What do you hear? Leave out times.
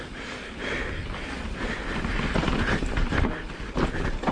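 Pivot Firebird enduro mountain bike descending a dirt singletrack: tyres rolling over the ground under a continuous rushing noise, with the frame, chain and suspension rattling and knocking over bumps.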